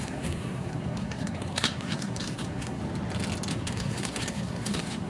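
Small clear plastic bag of servo mounting hardware crinkling and crackling as it is handled and opened, with one sharper crackle about two seconds in and denser crackling near the end.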